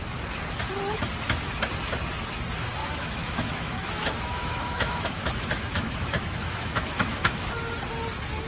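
Hens pecking mealworms and scratch grain out of metal pie-tin treat pans: a scatter of sharp ticks of beaks on the tin, with a few short soft hen calls. Steady rain hiss runs underneath.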